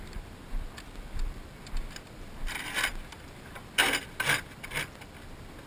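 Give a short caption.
Footsteps of a person walking with a body-worn camera.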